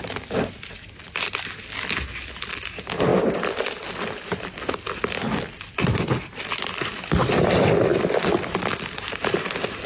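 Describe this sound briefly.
Blocks of gym chalk crunching and crumbling as they are squeezed and crushed by hand into a heap of chalk powder: a steady dry crackle.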